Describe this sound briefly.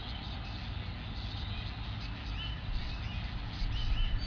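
Birds chirping and calling, many short high calls scattered through, over a steady low rumble.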